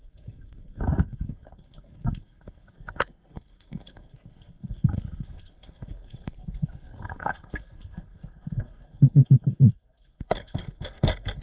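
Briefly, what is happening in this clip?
Underwater sound around a swimming diver's camera.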